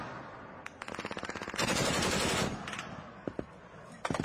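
Automatic weapon firing in rapid bursts: a quick string of shots about a second in, a longer loud burst about two seconds in, and another burst beginning near the end.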